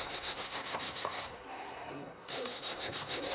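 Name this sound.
wire brush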